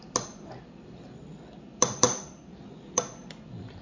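Metal spoon clinking against a ceramic bowl as a child scoops food: a few sharp clinks with a brief ring, two of them close together about two seconds in.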